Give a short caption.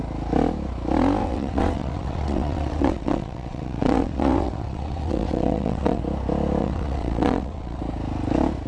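KTM dirt bike engine running and revving up and down as it is ridden over rough cross-country trail. Frequent clattering knocks and rattles from the bike run through it.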